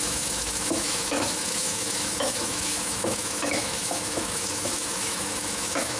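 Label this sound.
frying food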